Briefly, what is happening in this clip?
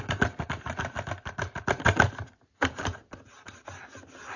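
Plastic blister packaging and cardboard backing card of a Hot Wheels car being handled and turned in the hands, giving irregular clicks and crackles.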